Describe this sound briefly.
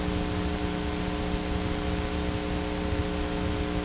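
Steady electrical hum with faint hiss and no other sound. This is a background hum under film footage that carries no sound of its own.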